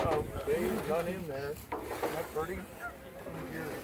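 People's voices talking, the words indistinct.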